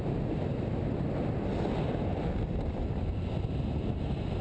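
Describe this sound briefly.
Airflow buffeting the harness-mounted camera's microphone during paraglider flight: a loud, steady low rumble of wind noise.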